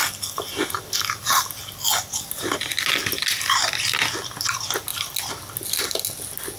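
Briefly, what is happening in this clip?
Close-up chewing of small cubes of yellow sponge.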